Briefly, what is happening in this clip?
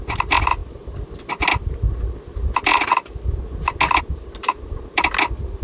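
Redragon K596 Vishnu mechanical keyboard being typed on: faint, irregular bursts of key clicks, a few keystrokes at a time, with short pauses between.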